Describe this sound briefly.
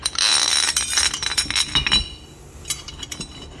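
Metal heater parts clinking and knocking together as they are handled: a rusty steel cover plate and its bolts and threaded rod.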